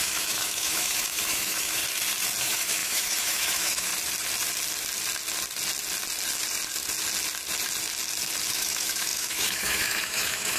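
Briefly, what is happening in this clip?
Chicken pieces frying in a stainless steel pan: a steady sizzle with dense fine crackling and spattering, over a faint steady hum.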